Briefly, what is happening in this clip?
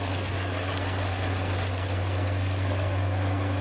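Prinoth AHWI Raptor 800 640-horsepower tracked forestry mulcher working: its engine and spinning mulching rotor make a loud, steady drone at constant speed as the rotor grinds through soil and woody debris.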